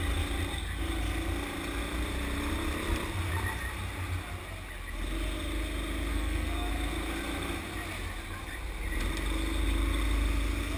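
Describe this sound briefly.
Sodi rental kart engine heard from on board during hot laps.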